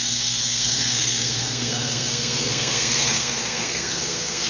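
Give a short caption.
Gravity-feed paint spray gun on compressed air hissing steadily as clear coat is flow-coated onto a car body panel.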